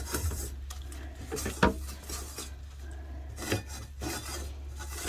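Small scrub sponge scrubbing stuck-on food off the inside of a stainless steel pot: a rasping rub in repeated short strokes, with one sharper scrape about one and a half seconds in.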